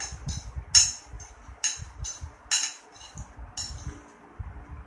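Spoon clinking against a bowl as soup is scooped: a string of about nine light clinks, roughly two a second, that stop about a second before the end.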